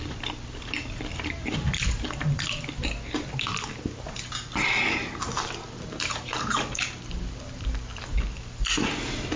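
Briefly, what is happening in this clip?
Chewing and biting of fried chicken wings: a run of short wet mouth smacks and small crunches.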